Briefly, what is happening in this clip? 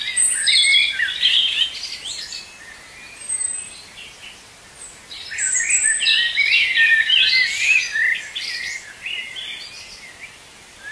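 Several songbirds chirping and singing over one another in bouts of quick, high warbling notes, easing off briefly a few times in between.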